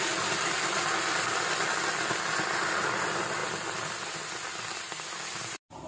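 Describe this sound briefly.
Lemon soda poured into a hot pan of crabs, sizzling on the hot metal.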